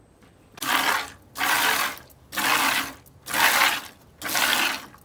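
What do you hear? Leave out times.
A cow being milked by hand into a plastic bucket.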